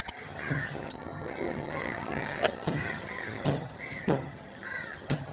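Heavy fish cleaver chopping through a grouper onto a wooden log chopping block, a series of sharp chops about once or twice a second. Crows caw in the background, and a steady high tone sounds for a second or two early on.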